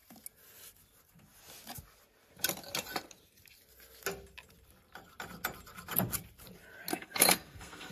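Irregular clicks, taps and rubbing as a gloved hand handles a brass tub drain tee between wooden floor joists.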